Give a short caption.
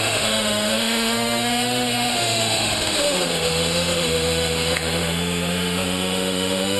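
Small two-stroke pocketbike engine, heard from on the bike, revving up and dropping back again and again.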